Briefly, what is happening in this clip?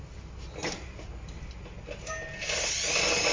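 Plastic cable ties being zipped tight around a brake hose, a rasping ratchet that comes and goes in short stretches, with handling noise.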